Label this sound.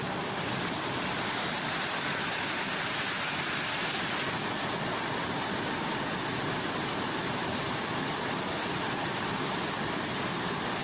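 running water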